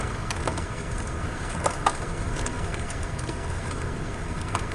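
Two dogs tussling over a sack in the snow: faint, scattered soft clicks and rustling over a low steady rumble.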